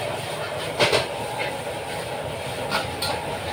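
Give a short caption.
Steady rush of a high-pressure gas wok burner under a wok of stir-frying noodles, with the metal spatula clanking and scraping on the wok now and then.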